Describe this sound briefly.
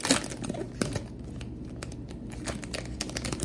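Foil wrapper of a Topps silver baseball card pack crinkling and tearing as it is torn open by hand.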